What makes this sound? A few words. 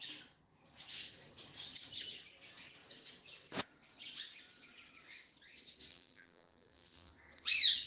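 parrot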